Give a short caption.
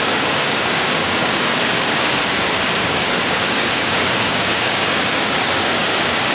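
Steady rush of Enfield Creek's water cascading through the shale gorge.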